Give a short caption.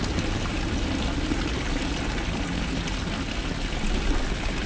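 Fountain water falling and trickling steadily, with a few slightly louder splashes now and then.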